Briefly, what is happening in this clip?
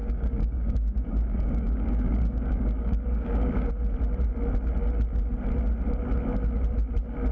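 Steady wind rumble on the microphone of a camera mounted on a moving bicycle, with road noise from the tyres on asphalt and a steady hum.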